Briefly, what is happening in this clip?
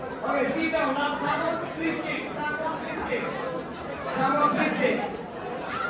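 Indistinct chatter of many people talking at once in a large hall, with no single clear voice.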